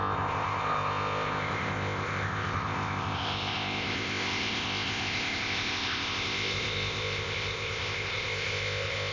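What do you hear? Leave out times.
Small engine of a KOSHIN EP-10P engine-driven power sprayer running.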